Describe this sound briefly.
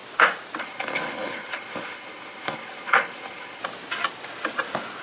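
Irregular clicks and knocks of an Asus PCE-N10 wireless card and its metal bracket against the desktop's expansion slot and steel case as it is worked into place, a fiddly fit.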